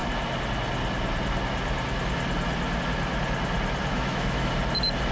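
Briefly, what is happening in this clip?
Class 66 diesel locomotive's two-stroke engine running, growing steadily louder as it approaches at the head of a container train.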